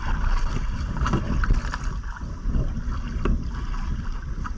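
Wind rumbling on the microphone aboard a small outrigger boat, over water sloshing against the hull, with a few light knocks scattered through.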